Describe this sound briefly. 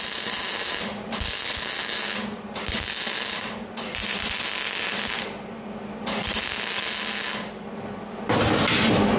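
Wire-feed welder arc crackling and sizzling as steel pipe is welded onto a steel grate frame.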